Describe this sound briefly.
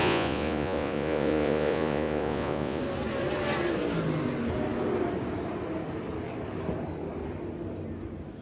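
A field of 410 sprint cars racing on a dirt oval, their 410-cubic-inch methanol V8 engines at high revs.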